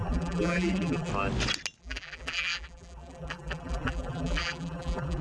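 Outdoor street background with a cluster of loud sharp clicks and rattles about one and a half seconds in, a brief dropout among them, and a few scattered single clicks over the next three seconds.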